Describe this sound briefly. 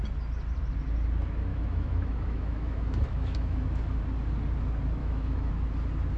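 Narrowboat's diesel engine running steadily while cruising, a low rumble with a constant hum over it.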